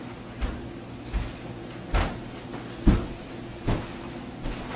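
Slow footsteps: six heavy thuds about 0.8 s apart as a person walks in.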